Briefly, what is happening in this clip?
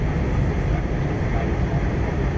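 Steady cabin noise of a jet airliner in flight, heard from inside the cabin: the even hum of the turbofan engines mixed with rushing airflow.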